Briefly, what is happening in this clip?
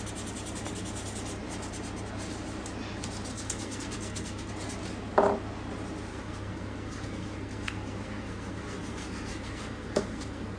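Pencil and blending tool rubbing and scratching over drawing paper, with a few sharp taps against the wooden desk, over a steady low hum.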